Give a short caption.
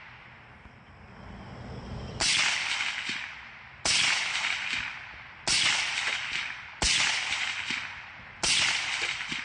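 Suppressed 300 Blackout AR rifle firing subsonic rounds in slow, steady semi-automatic fire.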